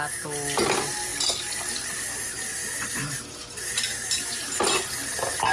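Tap water running into a kitchen sink while dishes are washed, with several clinks and clatters of crockery and utensils; the loudest comes a little after four and a half seconds in, and one about five and a half seconds in rings briefly.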